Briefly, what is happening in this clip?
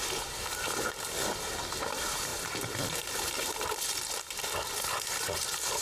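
Tall dry grass rustling and crackling as an elephant pushes through it, with scattered sharp snaps of stems.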